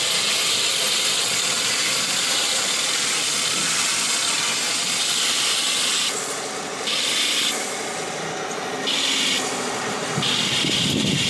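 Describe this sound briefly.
Full-metal RC Tiger tank model driving on grass: a steady whirring hiss from its electric drive motors and gearboxes, cutting out briefly a few times.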